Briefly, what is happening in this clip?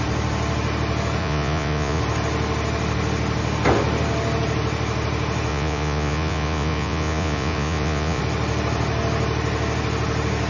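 Hydraulic scrap-handling machinery running with a steady drone as a grapple lowers a wrecked car into a scrap car baler's press box.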